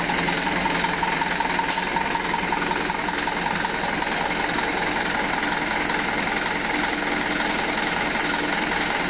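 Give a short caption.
Mitsubishi Fuso Canter truck's diesel engine idling steadily.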